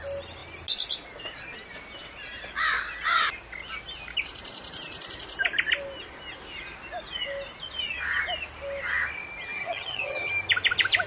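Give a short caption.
Several birds calling and chirping.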